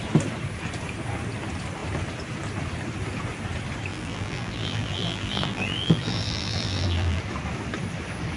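Steady rain falling outdoors, with a bird calling once about five and a half seconds in: a short rising note followed by a buzzy, higher note lasting about a second.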